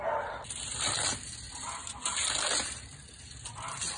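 A garden rake scraping through loose potting-mix soil in a few noisy strokes, raking scattered fertilizer in and levelling the bed.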